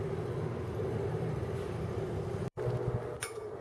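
Steady background hum and low rumble, broken by a very short gap of silence about two-thirds of the way in, after which it carries on with a few faint clicks.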